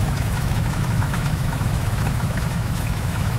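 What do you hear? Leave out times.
Steady rain with scattered drops ticking, over a low rumble that slowly fades.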